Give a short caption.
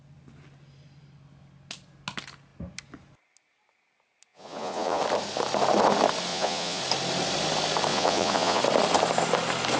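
A few faint clicks over quiet room hum.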